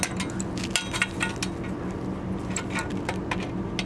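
Wrench turning a hex nut on a stainless steel solar mount bracket, giving irregular light metallic clinks and clicks as the nut is tightened. A steady low hum runs underneath.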